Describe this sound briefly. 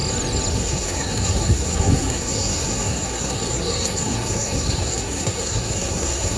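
Night insects calling: a continuous, rapid, high-pitched trill.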